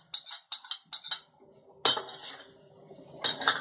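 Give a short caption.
A spatula clicks against a glass bowl and the rim of a wok, scraping chopped green onion into the pan in a quick run of taps.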